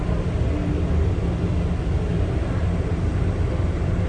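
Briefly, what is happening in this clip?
IAH Skyway rubber-tyred automated people-mover car running along its concrete guideway, heard from inside the car: a steady low rumble with a hiss of tyre and running noise.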